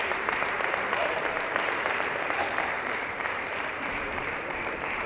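Audience applauding a point in a table tennis match, the clapping slowly dying away near the end.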